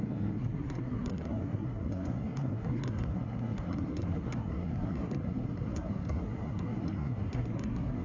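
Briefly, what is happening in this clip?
Cabin noise of an N700 series Shinkansen running at speed: a steady, loud low rumble and rush from the car body, wheels on rail and passing air. Faint light clicks come now and then.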